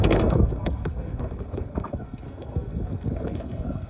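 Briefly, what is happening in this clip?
Kayak paddling on open water: paddle blades splashing and dripping, with wind rumbling on the microphone.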